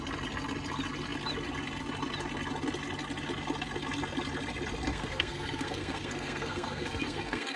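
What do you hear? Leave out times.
Small fountain jet splashing steadily into a round water basin, a continuous even rush of falling water.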